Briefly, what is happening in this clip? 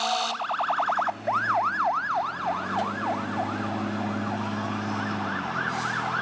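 Fire engine's siren in a fast up-and-down yelp, broken by two long, steady horn blasts.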